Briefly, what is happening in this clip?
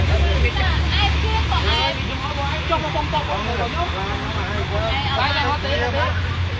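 A man and a woman arguing, their voices carrying throughout, over a steady low rumble of street traffic.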